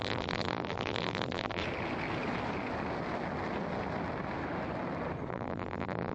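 Car driving on an asphalt road: steady tyre and wind noise with no distinct engine note. The hiss softens a little near the end.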